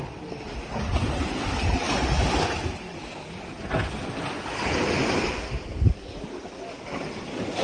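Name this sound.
sea waves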